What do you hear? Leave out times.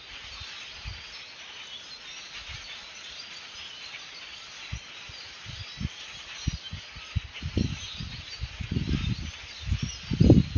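A large flock of common grackles chattering together, many birds calling at once in a steady, dense chorus of squeaks and chucks.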